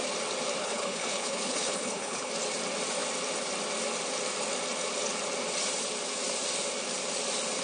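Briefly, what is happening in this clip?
Chicken deep-frying in hot oil, a steady sizzling hiss with light crackling, over a steady hum.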